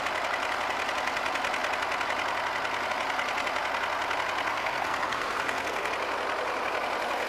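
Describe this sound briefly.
MTZ-80 tractor's D-240 four-cylinder diesel running at high revs with a rapid, hard knocking.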